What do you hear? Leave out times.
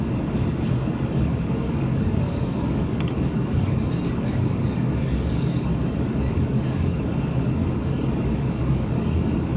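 Steady low rumble inside a car's cabin while the car idles at a red light.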